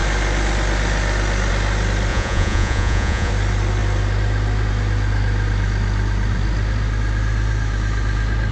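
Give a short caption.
Case IH 9380 QuadTrac's six-cylinder 14-litre Cummins diesel running steadily under load while pulling a plough.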